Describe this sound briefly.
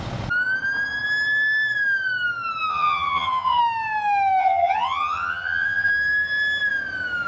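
A fire engine's diesel engine and tyres passing close by, growing louder.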